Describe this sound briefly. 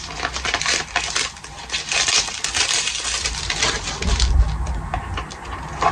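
Product packaging being opened by hand.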